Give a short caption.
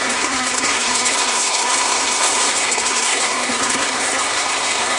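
Tractor and PTO-driven Hayes 2.4 m flail mower with Y-blade flails running steadily while cutting thick, reedy wetland grass: a continuous mechanical drone with a steady pitched hum.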